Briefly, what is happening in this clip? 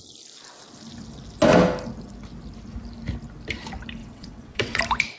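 Liquid being poured from a jug into metal cans and a stainless steel mixing bowl, splashing and trickling, with a few sharp knocks along the way.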